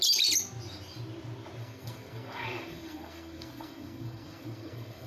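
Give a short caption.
Caged lovebirds giving short, shrill calls: about fifteen sharp cries scattered irregularly, some in quick pairs or triplets, over a faint steady low hum.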